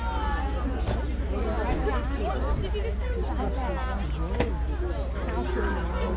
Back Ln, York, UK - Ryedale Show ... walking past the bandstand ...
Walking past the band stand ... open lavalier mics clipped to baseball cap ...
25 July